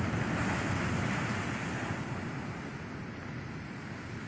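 Rough sea surf breaking and churning against a rocky seawall, a dense steady rush that eases slightly about one and a half seconds in, with wind buffeting the microphone.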